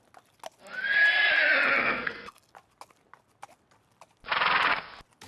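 A horse whinnying in one long call about a second in, then a shorter second call near the end, with light hoof clip-clops between.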